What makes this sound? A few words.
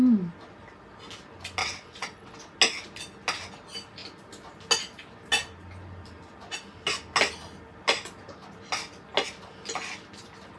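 cutlery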